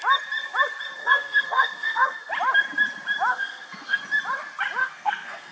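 Hunting dog barking in a rapid, even run of short barks, about three a second, growing a little fainter near the end.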